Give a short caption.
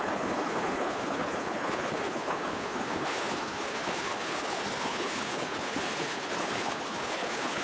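Hagoromo Falls, a tall tiered waterfall, pouring: a steady, dense rush of falling water.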